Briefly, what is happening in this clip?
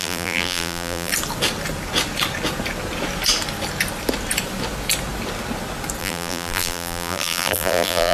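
Close-miked eating of spicy marinated snails.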